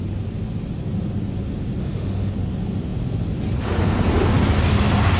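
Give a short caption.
WashWorld Razor touch-free car wash heard from inside the vehicle: a low steady hum.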